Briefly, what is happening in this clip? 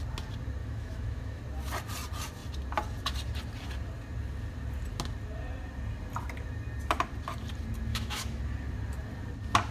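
Kitchen knife slicing tomatoes into wedges on a plastic cutting board.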